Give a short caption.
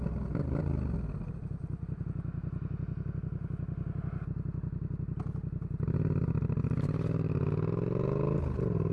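Yamaha XSR700's 689 cc parallel-twin engine and exhaust under way.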